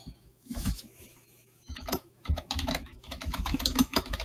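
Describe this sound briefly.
Typing on a computer keyboard: irregular runs of key clicks.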